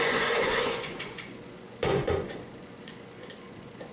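Tilt-head stand mixer motor running steadily, then winding down and stopping about a second in. About two seconds in comes a single sharp clunk as the mixer head is tilted up.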